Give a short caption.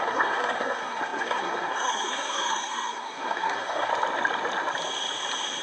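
Scuba diver breathing through a regulator underwater.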